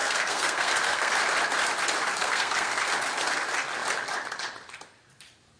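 An audience applauding, a dense patter of clapping that dies away about five seconds in.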